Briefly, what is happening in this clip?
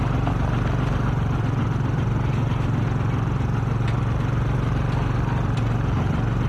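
Kubota RT-120 Plus single-cylinder diesel tractor engine running steadily under load as it hauls a loaded trailer, a constant low drone with light rattling.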